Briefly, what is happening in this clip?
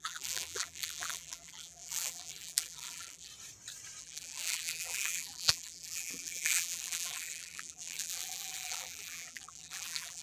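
Someone biting into and chewing juicy citrus fruit: irregular wet crunching and tearing, with scattered sharp clicks.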